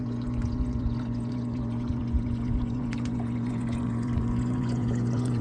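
Small garden fountain: a thin stream of water pouring from a spout into a water-filled basin, splashing steadily, over a steady low hum.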